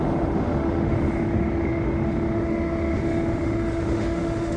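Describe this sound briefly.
Steady mechanical hum holding one constant pitch over a wash of outdoor city noise.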